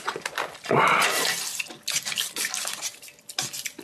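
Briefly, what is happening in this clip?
A person eating ramen at close range: wet chewing and mouth smacks.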